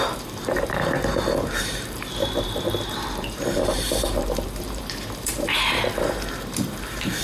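Wet, sticky clicks and smacks of large sauced sea snails being handled, the meat pried out of the shell with a metal pick, along with eating sounds close to the microphone.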